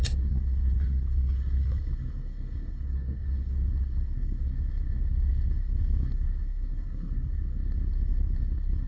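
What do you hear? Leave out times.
Car's steady, low engine rumble.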